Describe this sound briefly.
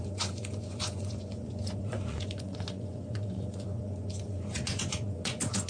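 Plastic-gloved hands shaping seasoned rice into rice balls: scattered soft clicks and crinkles of the glove and rice, over a steady low hum.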